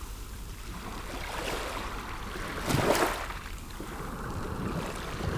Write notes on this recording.
Sound of the sea, with waves lapping on the gravels, at pointe du Hourdel, a place where a lot of seals are sleeping.